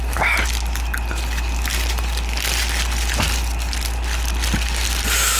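Paper fast-food wrapper crinkling as it is handled close to the microphone, with scattered soft clicks and a longer rustle near the end.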